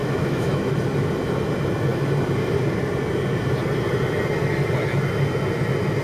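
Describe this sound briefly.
Steady cabin drone of a Piper JetProp's turboprop engine and propeller in cruise flight, with airflow noise. It is an even, constant hum with a few steady whining tones above it.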